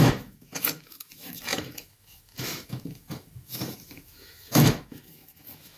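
Quarter-inch mortise chisel being struck to chop a mortise in hardwood sash stock: two hard blows, one just after the start and one about four and a half seconds in, with quieter knocks between.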